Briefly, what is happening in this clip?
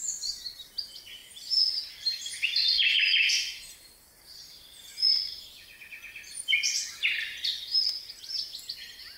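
Songbirds singing: a busy run of overlapping chirps, warbles and trills, coming in bouts with a few short lulls.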